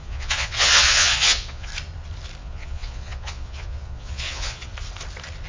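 Chest strap on a power wheelchair being fastened. About half a second in there is one loud rasping rip lasting about a second, then fainter rustles of the strap.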